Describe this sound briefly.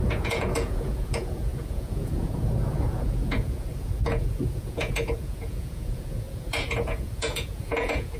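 Irregular light metallic clicks and taps of a wrench and hand tools working on fittings in a boat's engine bay.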